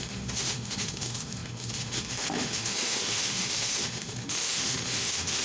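Plastic packaging bag crinkling and rustling as it is cut and pulled off a pop filter, busier in the second half, with a single sharp click about halfway through.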